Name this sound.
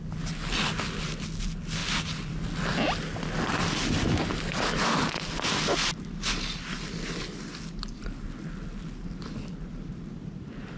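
handling noise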